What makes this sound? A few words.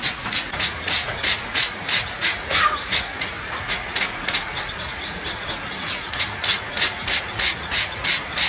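scraping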